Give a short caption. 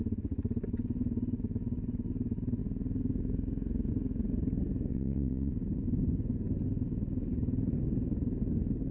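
Dirt bike engine running steadily as the bike rides a rocky trail, heard from on board the bike.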